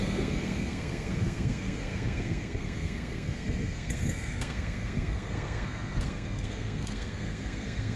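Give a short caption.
Mini excavator's diesel engine running steadily with a low hum as the machine swings and digs.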